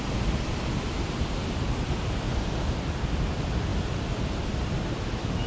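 Steady rushing of the Krimml Waterfalls, an even noise without breaks.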